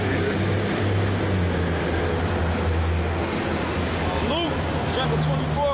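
Street traffic at an intersection: a steady low engine rumble from vehicles, with broad road noise.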